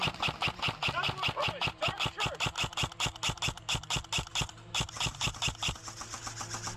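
Airsoft electric gun (AEG) firing a rapid string of shots, about five or six a second, each shot a sharp crack of the gearbox and piston. Near the end the shots give way to fainter, quicker clicking.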